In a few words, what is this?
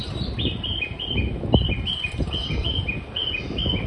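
chirping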